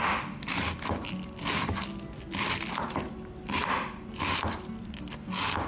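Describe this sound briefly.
Kitchen knife shredding a cabbage half on a wooden cutting board.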